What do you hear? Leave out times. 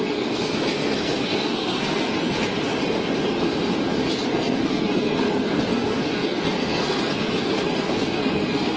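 Empty freight flatcars rolling past at speed: a loud, steady rumble and rattle of steel wheels on rail, with a clickety-clack that does not let up.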